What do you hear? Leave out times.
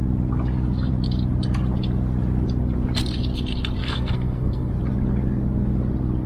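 A steady low engine drone, with scattered light clicks and scrapes from fishing tackle being handled.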